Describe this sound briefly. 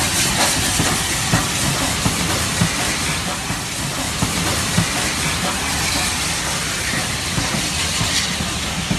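Model steam train running past on a model railway.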